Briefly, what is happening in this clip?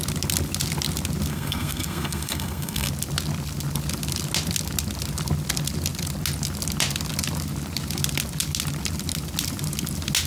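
Wood fire crackling in a fireplace: irregular sharp pops and snaps.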